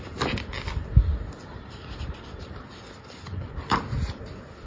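Sketchbook pages being turned and handled: paper rustling about half a second in and again near four seconds, with a soft low bump just after the first rustle.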